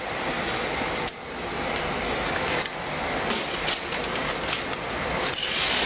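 Automatic A3 business card cutter running, feeding and slitting a printed sheet: a steady mechanical whir with many small clicks.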